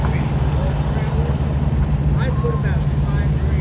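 Steady low rumble of an idling engine, with a faint voice in the background.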